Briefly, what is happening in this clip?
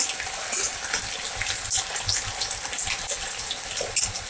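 Marinated chicken pieces deep-frying in hot oil in a kadai: a steady sizzle full of small crackling pops.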